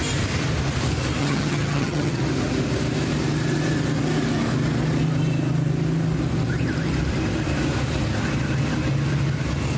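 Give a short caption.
A steady, loud low hum without a break.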